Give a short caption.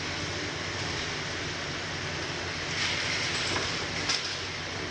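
Hitachi 870 LCR demolition excavator at work: its Isuzu six-cylinder diesel runs steadily under load while the hydraulic crusher on its boom breaks concrete. Irregular knocks and clatter of cracking and falling debris come through it.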